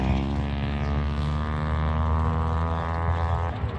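Snowmobile engine running steadily, its pitch sinking slightly before it drops away near the end.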